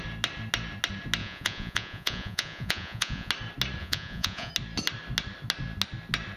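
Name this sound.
hammer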